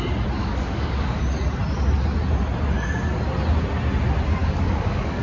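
Steady low outdoor background rumble, with a few faint, short high chirps scattered through it.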